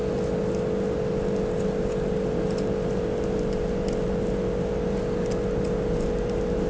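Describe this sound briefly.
A steady machine hum throughout, with faint, irregular scratchy strokes of paneer being grated on a handheld grater over the cooked capsicums.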